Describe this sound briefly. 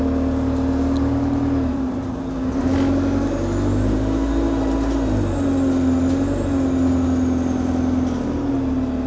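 Alexander Dennis Enviro200 Dart single-decker bus heard from inside the saloon while driving: the diesel engine note steps up and down in pitch as it shifts gear, over a low road rumble.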